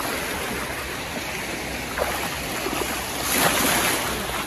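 Small sea waves washing onto the beach, with wind rumbling on the microphone. A wave washes in louder about three and a half seconds in.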